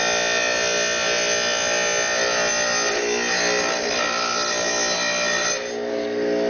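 Wet tile saw running and cutting through a ceramic wall tile, a steady whine with a grinding edge; the sound drops in level about five and a half seconds in as the cut ends.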